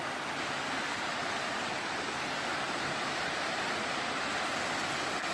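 Steady rushing of a waterfall and mountain creek, an even hiss of falling water with no change in level.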